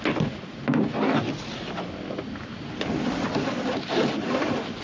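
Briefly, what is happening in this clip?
Nylon strap webbing being pulled loose through a cam buckle and dragged over a plastic kayak hull on a truck rack, rustling and scraping.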